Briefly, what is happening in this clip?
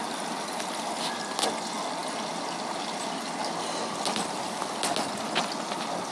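Aquarium filter returning water into the tank: a steady trickle of falling water, with occasional light clicks.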